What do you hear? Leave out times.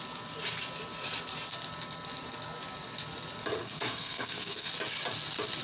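Chopped garlic, ginger and green chillies sizzling in hot oil in a steel pan.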